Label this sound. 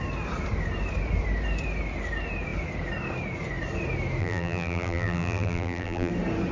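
siren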